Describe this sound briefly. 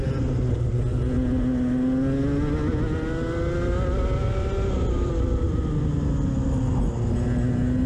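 Two-stroke kart engine (IAME X30) running at race pace, its pitch falling as the kart slows for a corner and climbing again under acceleration.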